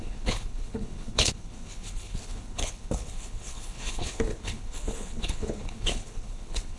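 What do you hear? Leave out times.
Gloved hands folding and punching soft yeast dough with flour in a glass bowl: an irregular run of soft pats and squishes with small sharp clicks.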